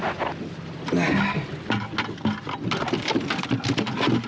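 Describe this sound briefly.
Water slapping and sloshing against the hull of a small fishing boat sitting on choppy water, with irregular knocks and clicks from gear and fish being handled on deck.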